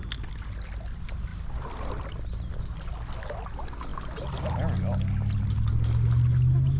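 Stream water running steadily through a riffle. About four and a half seconds in, a low engine hum from a motor vehicle comes up and keeps going, slowly rising in pitch.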